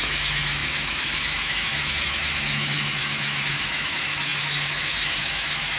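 N-gauge model train running along the layout track: a steady rattling hiss of wheels and motor, with a low hum that comes and goes.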